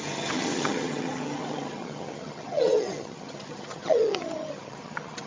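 Cat meowing twice: two short calls, each falling in pitch, about a second and a half apart.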